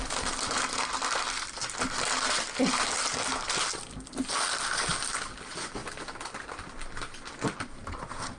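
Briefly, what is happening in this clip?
Plastic shrink wrap crinkling and tearing as a sealed trading-card box is cut and unwrapped, with cardboard and packs being handled.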